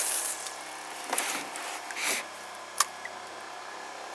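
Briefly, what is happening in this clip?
Knocks and clatter of gear against a small boat's hull.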